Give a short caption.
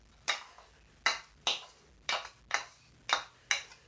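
Metal spoon tapping against a bowl as chopped onion is spooned and shaken out.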